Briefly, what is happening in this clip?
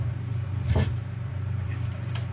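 A steady low hum.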